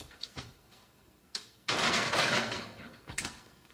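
A glass baking dish put into an electric range's oven: a click about one and a half seconds in, then a sudden loud noisy rush lasting just over a second as the door opens and the dish slides onto the rack, and a knock near the end as the door shuts.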